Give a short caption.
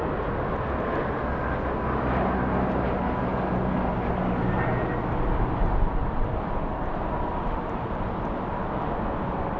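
Jet airliner engines on landing approach.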